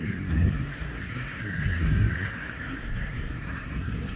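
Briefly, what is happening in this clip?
Rushing whitewater of a river rapid heard from a kayak, with paddle blades splashing into the water and wind buffeting the microphone in low gusts.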